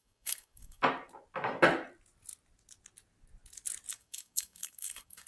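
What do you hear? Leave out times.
Plastic shrink-wrap being picked at and torn off a deck of game cards: irregular crinkling and tearing.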